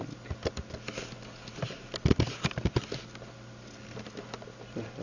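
Computer keyboard typing: quick runs of keystroke clicks, fewer toward the end, over a steady low hum.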